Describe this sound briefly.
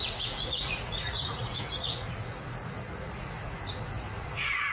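Evening garden ambience: a steady high-pitched insect trill runs throughout.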